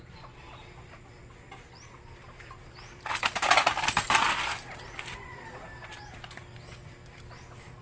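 A bird flapping its wings in a fluttering burst of about a second and a half, starting about three seconds in, followed by a short call. Faint small-bird chirps come and go throughout.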